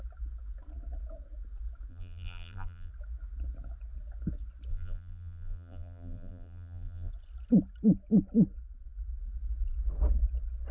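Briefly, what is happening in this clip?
Underwater sound picked up by a diving camera.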